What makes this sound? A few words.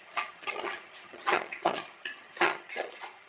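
spoon and pot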